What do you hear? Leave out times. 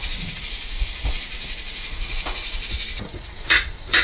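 Kitchen knife chopping a Korean pear into chunks on a wooden cutting board.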